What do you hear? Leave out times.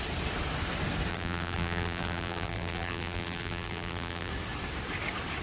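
Pressure-washer jet spraying water onto a motorcycle and the wet concrete under it, a loud, steady hiss.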